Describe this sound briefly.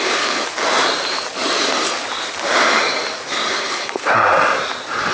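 A person breathing hard close to the microphone.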